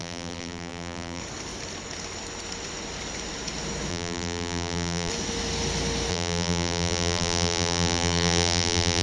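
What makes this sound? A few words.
diesel locomotive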